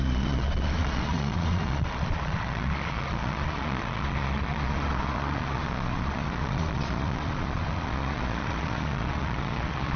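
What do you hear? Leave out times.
Road traffic at an intersection: engines running and vehicles passing.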